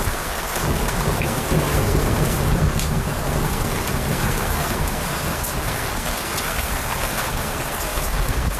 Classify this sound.
Soundscapes > Nature